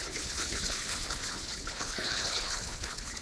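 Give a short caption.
Electric mountain bike descending a steep, muddy trail: tyres churning and splashing through slop with scattered knocks from the bike, and wind buffeting the camera's microphone.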